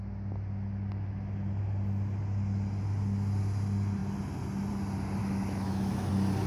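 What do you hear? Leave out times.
Heavy diesel trucks, a Freightliner FL112 car hauler and a Peterbilt 359 wrecker, driving by on a busy road.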